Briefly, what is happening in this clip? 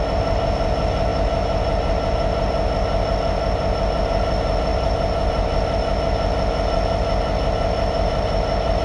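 Class 66 diesel-electric locomotive's EMD two-stroke V12 diesel engine idling steadily while stabled, with a steady high whine above the engine note.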